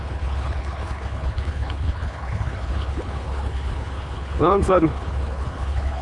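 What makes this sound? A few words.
barge engine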